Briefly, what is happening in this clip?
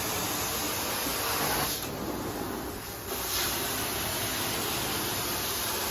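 Carpet extraction wand drawn over the carpet: a loud, steady hiss of spray and suction.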